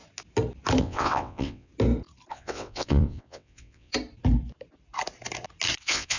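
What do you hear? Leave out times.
A run of close-up thunks, clicks and taps from hands handling plastic travel bottles, a jar lid and a fabric toiletries bag on a counter.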